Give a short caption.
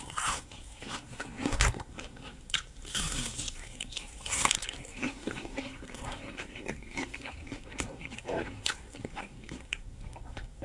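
Crunching bites and chewing of crispy BBQ Golden Olive fried chicken.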